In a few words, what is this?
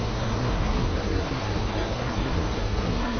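noise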